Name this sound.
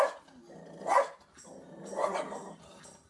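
dog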